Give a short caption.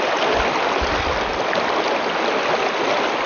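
Steady rush of flowing river water.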